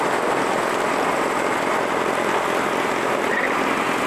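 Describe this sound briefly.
Steady wind and road noise from a roof-mounted camera on a moving 1990 Mazda Miata, with the engine's pitch rising and falling faintly underneath.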